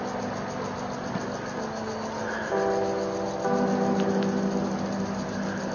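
Insects chirping in a rapid, even pulse. Low held notes come in about halfway through and thicken a second later.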